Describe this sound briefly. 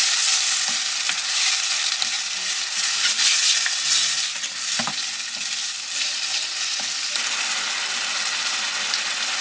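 Diced chicken thigh, tofu and green onion sizzling in a frying pan while being stirred, with a few sharp knocks of the wooden spoon against the pan.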